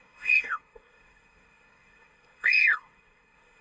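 Two short, high whistle-like calls about two seconds apart, each rising and then falling in pitch; the second is longer and louder.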